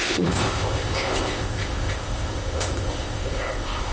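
Low, steady room hum with a few faint, short ticks. It follows a louder sound that trails off in the first half second.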